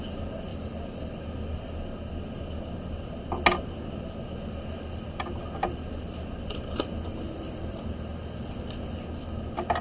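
A handful of short, sharp clicks and taps as art pens are handled and set down on the table, the loudest about three seconds in, over a steady low hum.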